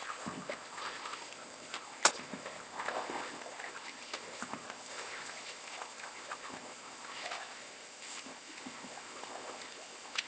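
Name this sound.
canoe paddling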